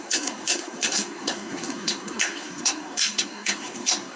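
A metal spoon clinking and scraping against a glass mixing bowl while thick lentil batter is scraped out into a metal tin: sharp, irregular taps about two or three a second, over a steady low hum.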